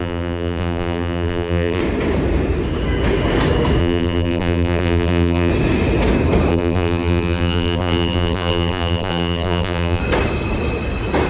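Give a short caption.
New York City subway M train pulling into an elevated station.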